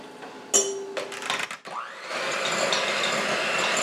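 Electric hand mixer: a few clicks and knocks as it is handled, then about two seconds in it switches on, spins up and runs steadily, its beaters creaming softened butter in a glass bowl on medium speed.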